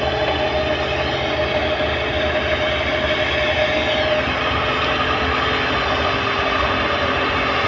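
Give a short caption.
New Holland 8060 tracked rice combine harvester at work harvesting.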